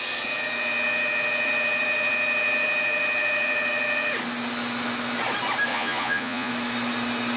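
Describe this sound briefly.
Homemade CNC router at work.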